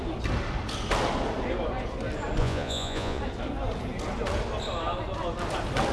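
A squash rally: a squash ball struck by racket and rebounding off the walls gives a few sharp cracks, the loudest about a second in, while shoes squeak briefly on the wooden court floor in the middle and near the end.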